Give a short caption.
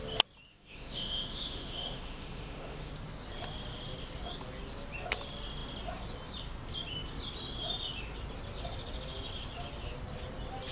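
Outdoor ambience: small birds chirping in repeated short bursts over a steady background hum.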